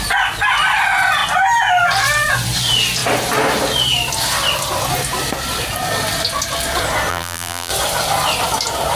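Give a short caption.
Chickens.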